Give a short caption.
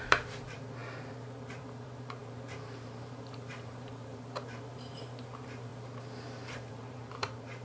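A small screwdriver turning screws into the plastic case of a Sunvell T95k Pro Android TV box: scattered light clicks and ticks.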